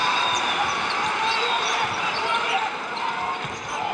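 Arena sound of a basketball game in play: a basketball dribbled on the hardwood court over a steady crowd noise, with faint short squeaks.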